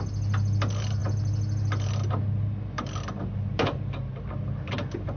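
Air-cooled VW flat-four engine being cranked over by its starter without firing, a steady mechanical drone with sharp knocks about once a second. The cranking is a test of the engine-driven fuel pump, with the carburetor feed line diverted into a cup, and the pump turns out to be working.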